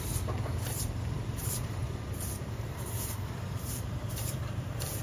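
A steady low mechanical hum with a soft hiss pulsing evenly about one and a half times a second.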